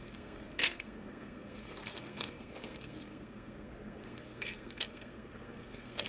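Loose plastic model-kit parts and sprue clicking and clattering against each other as they are picked through by hand, a few sharp separate clicks with the loudest about half a second in.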